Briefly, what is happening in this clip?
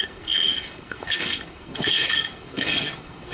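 Drinking water through a bottle's straw lid.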